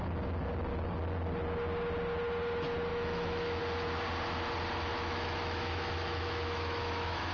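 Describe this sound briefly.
Detroit Diesel 8V92 turbocharged two-stroke V8 marine diesel running steadily, loud and close in the engine room.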